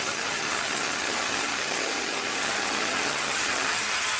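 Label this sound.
hammer drill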